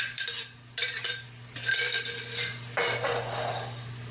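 Metal spoon clinking and scraping against a jar and the rim of a stainless steel pot as thick sauce is spooned out, with several quick clinks in the first second or so and a louder clatter about three seconds in. A steady low hum runs underneath.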